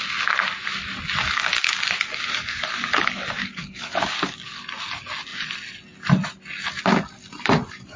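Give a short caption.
Plastic parcel wrapping crinkling and tearing as it is pulled open by hand, with sharp crackles and snaps in between.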